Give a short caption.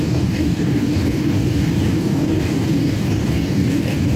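Long freight train rolling past, wagon wheels rumbling and clattering steadily over the rails.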